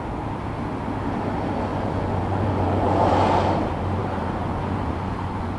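Steady outdoor background rumble with a low hum, swelling into a brief louder rush of noise about two and a half seconds in before settling back.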